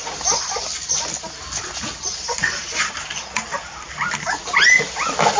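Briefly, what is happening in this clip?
Puppies squealing and whimpering as they crowd in to nurse at their mother.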